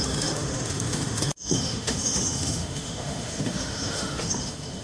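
Light metallic clinks as a black iron kadai is set onto a wood-fired clay stove, over a steady background of crickets chirping.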